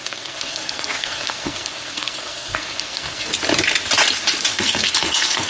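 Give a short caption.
Fried eggs sizzling in a nonstick frying pan.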